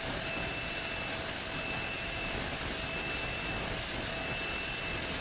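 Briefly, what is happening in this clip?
Electric angle grinder running at speed with a steady high whine, its thin disc cutting decorative grooves into a wooden handle.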